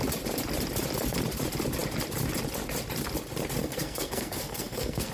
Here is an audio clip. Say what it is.
Sound effects > Objects / House appliances
OBJWhled-Samsung Galaxy Smartphone, CU Shopping Cart Rolling, Fast Nicholas Judy TDC
A fast shopping cart rolling. Recorded at Lowe's.